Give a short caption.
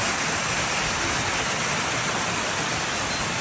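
Steady rushing of water, an even noise with no rhythm.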